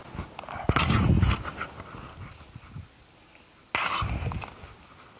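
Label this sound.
hand saw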